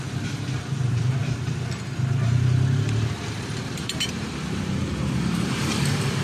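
Motorcycle engine running steadily, swelling louder for about a second between one and a half and two and a half seconds in, with a few light clicks about three and a half seconds in.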